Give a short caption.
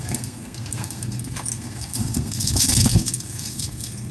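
Rustling of plastic packaging and fabric as a hoodie is pulled from a mailer bag and shaken open.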